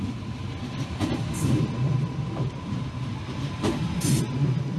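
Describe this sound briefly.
Renfe Cercanías Civia electric multiple unit rolling past along the platform: steady rumble of wheels on rail with a thin steady whine.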